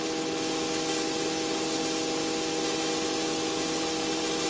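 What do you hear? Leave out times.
Steady drone of a Robinson R44 helicopter, a constant hum of several even tones over a smooth hiss, heard low and muffled with no change in pitch.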